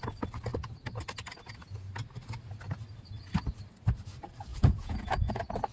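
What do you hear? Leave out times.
Irregular clicks, knocks and scraping from a pointed hand tool and hands working on the plastic and metal casing of a stopped Stihl MS 231 C chainsaw, picking caked sawdust and oily grime out from around the clutch.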